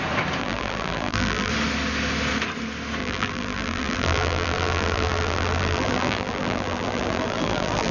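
Diesel engine of a tracked excavator running steadily under load, a low hum with a few held tones above it, which shifts suddenly in level and pitch several times.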